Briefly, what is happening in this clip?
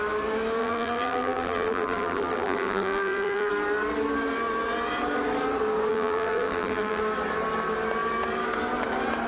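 Formula 1 cars with 1.6-litre turbocharged V6 hybrid engines running past on a wet track on the formation lap, one after another, their engine notes rising and falling continuously as they go by.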